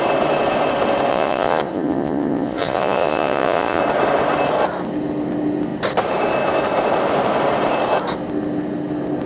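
Metal lathe running, its four-jaw chuck spinning as the tool turns metal stock. The steady machine noise shifts a few times, with sharp clicks about one and a half and five and a half seconds in.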